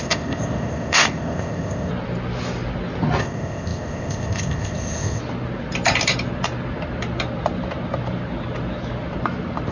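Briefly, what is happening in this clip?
Irregular light clicks and taps of metal parts and hand tools being handled at a motorcycle's S&S carburetor and air cleaner, a few sharper knocks among them, over a steady low hum.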